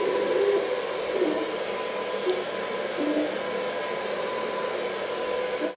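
Hand-held hair dryer blowing steadily, drying a wet puppy's coat, with a steady hum under the rush of air; it cuts off abruptly near the end.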